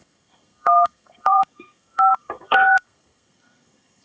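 Four touch-tone (DTMF) keypresses on a phone line, each a short two-tone beep, about 0.6 s apart with the last held a little longer, as the caller is put on hold.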